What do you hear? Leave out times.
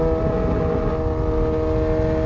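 Ferrari 430 Scuderia's V8 through a straight-pipe exhaust, driving at a steady high note whose pitch drifts slowly. The note breaks briefly several times.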